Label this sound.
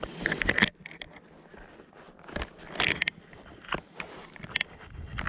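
rustling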